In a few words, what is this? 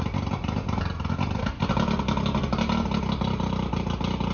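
outboard motor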